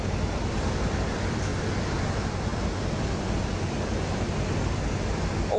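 Steady low hum of a car ferry's engine under a constant rushing of wind and water.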